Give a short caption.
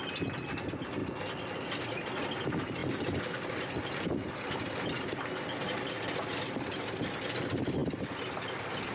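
Open-sided tourist shuttle cart driving along a rough gravel road.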